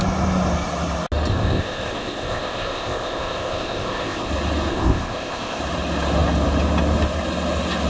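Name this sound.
heavy machinery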